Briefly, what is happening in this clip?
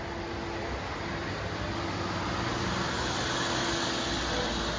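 Street traffic: a vehicle passing close by.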